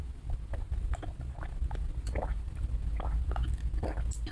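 Close-miked drinking from a glass of cold milk drink: small wet sips and swallowing clicks scattered every half second or so, over a steady low hum.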